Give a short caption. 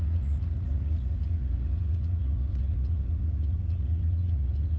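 1957 Ford Thunderbird's V8 running steadily on the move: a low, even engine drone with road noise.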